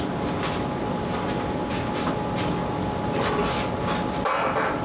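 Hot chicken drippings and seasonings sizzling in a stainless steel skillet as a stick of butter goes in, with a steady hiss and scattered crackling pops. A sharp click right at the start and a brief louder sound near the end.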